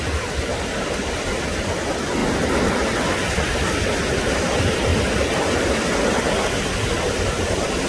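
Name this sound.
ocean surf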